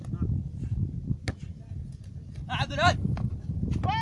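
A man's short shout or call about three seconds in, over a steady low rumbling background noise, with a sharp knock about halfway through.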